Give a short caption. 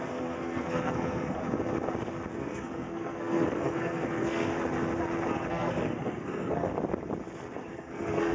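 Motorboat engine droning steadily, with a continuous wash of wind and water noise on the microphone.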